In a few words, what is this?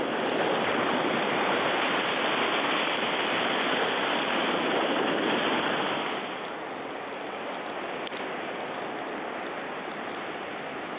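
surf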